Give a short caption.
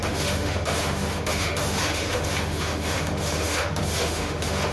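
Two metal spatulas scraping, chopping and tapping on the steel plate of a rolled ice cream cold pan, working the liquid cream base as it freezes.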